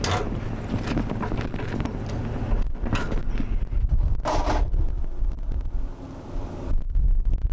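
Strong wind buffeting the microphone with a heavy rumble, over a GMC pickup truck running as it tows a 35-foot draper header on its transport cart.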